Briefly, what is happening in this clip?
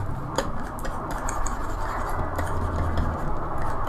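Pen stylus scratching across the surface of a Wacom Intuos graphics tablet in long painting strokes.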